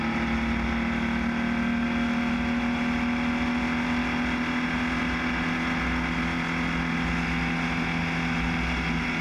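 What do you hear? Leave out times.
Formula Vee's air-cooled Volkswagen flat-four engine, heard from the cockpit, running hard at high revs on a race circuit.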